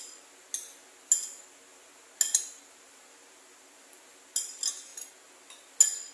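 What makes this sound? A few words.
spoon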